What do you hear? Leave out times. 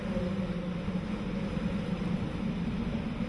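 Steady roar of hurricane-force wind, over a constant low hum.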